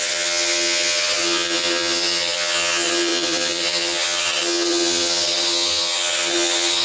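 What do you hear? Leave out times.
Electric angle grinder with a sanding pad running against a rosewood axe handle.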